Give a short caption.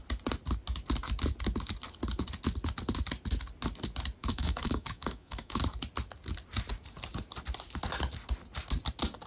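Steady, fast typing on a compact keyboard with round keycaps: a continuous stream of soft key taps and clicks.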